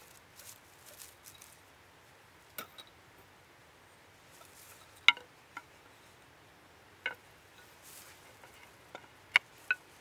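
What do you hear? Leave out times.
Peeled wooden poles clicking and knocking against each other as they are handled and lashed into a frame.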